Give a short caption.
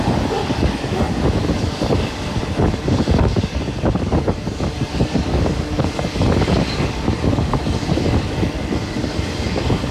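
Freight train rolling past close by: a continuous rumble of cars with a steady run of wheel clicks over the rail joints.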